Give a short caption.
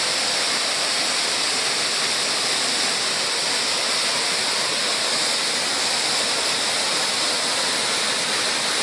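Waterfall cascading over rocks: a steady rush of water.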